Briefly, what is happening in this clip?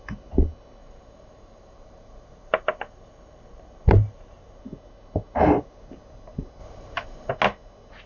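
Pencil drawing on paper.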